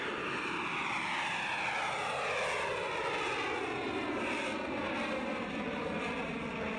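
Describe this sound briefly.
Rocket engine firing continuously as the vehicle climbs away: a steady loud rushing roar with a hollow, phasing tone that sweeps downward and slowly levels off.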